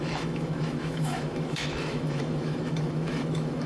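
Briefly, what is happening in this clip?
Two people chewing a chocolate-coated flaky wafer roll: scattered small crunches and clicks. A steady low hum runs underneath.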